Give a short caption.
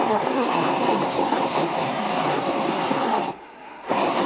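Hot-air balloon's propane burner firing.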